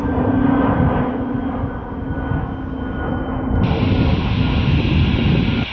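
Airbus A320neo jet engines at climb power as the airliner passes overhead: a deep rumble with a steady low hum. Near the end it drops abruptly to a fainter, steady hiss.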